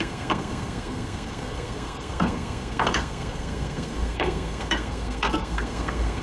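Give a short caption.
Scattered, irregular metal clicks of a 14 mm wrench being set on and worked around the brake line flare nut at a rear drum-brake wheel cylinder. The wrench fits the new cylinder's fitting loosely.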